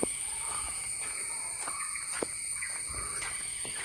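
Steady, high-pitched chorus of insects such as crickets or cicadas, several shrill tones held without a break, with a few faint clicks.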